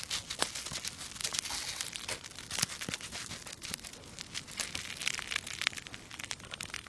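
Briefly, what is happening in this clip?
Rice and egg sizzling in a black steel frying pan over a wood fire as it is stirred with a metal ladle, with frequent sharp clicks of the ladle on the pan and crackles from the fire.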